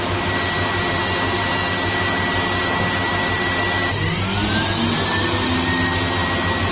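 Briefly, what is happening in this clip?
Table saw motor running with a steady high whine.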